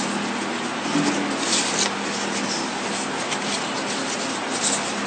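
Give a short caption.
Hands handling a foam-lined earphone carrying case and its cardboard packaging.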